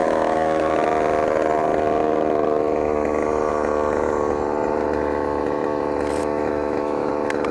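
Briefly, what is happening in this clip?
Small two-stroke petrol engine of a 1/5-scale Redcat MT RC monster truck, revved in two quick blips.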